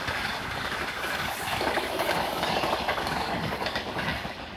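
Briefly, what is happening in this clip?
A passenger train hauled by an EP20 electric locomotive rolling past in a steady rumble, its wheels clattering over the rails.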